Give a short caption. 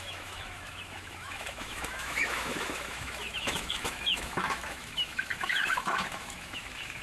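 Domestic chickens, roosters and hens, clucking around a coop, with many short high chirps throughout.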